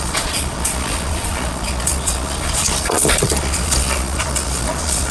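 Classroom room tone: a steady low hum with scattered small clicks and knocks, the sharpest one about two and a half seconds in.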